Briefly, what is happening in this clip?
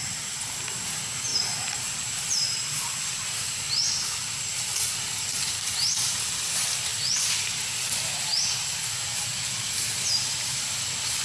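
Forest ambience.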